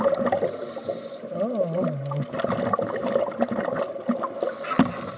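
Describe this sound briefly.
Scuba divers breathing through regulators underwater.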